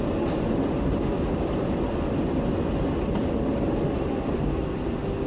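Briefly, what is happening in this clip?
Berlin U-Bahn F79 train standing at a station.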